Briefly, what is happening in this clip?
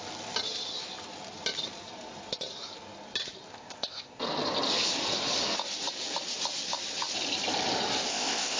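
Food sizzling in hot oil in a wok while a metal wok ladle scrapes and clanks against it in quick, irregular strokes.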